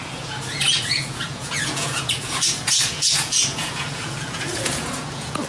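Caged budgerigars chirping and chattering in short, sharp calls, with a loud cluster of calls about halfway through, over a steady low hum.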